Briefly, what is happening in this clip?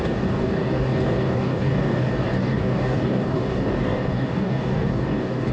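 Steady cockpit noise of a Boeing 737-200 climbing at about 250 knots: a constant rush of airflow over the flight deck with a low hum and a few held steady tones from its Pratt & Whitney JT8D turbofan engines.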